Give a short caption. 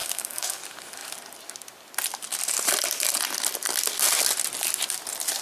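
Clear plastic shrink wrap being torn and peeled off a 4K Blu-ray disc case, crinkling and crackling in uneven bursts.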